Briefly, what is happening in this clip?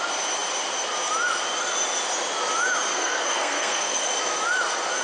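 An animal call repeated in a regular series.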